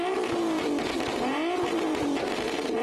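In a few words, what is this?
car exhaust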